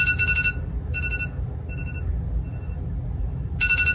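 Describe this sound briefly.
A phone alarm ringing.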